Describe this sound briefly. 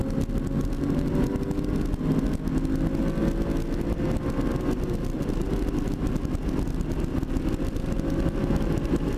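Porsche 996 Carrera 2's flat-six engine heard from inside the cabin while lapping a track at speed, its pitch climbing and dipping repeatedly as the car accelerates and slows for corners.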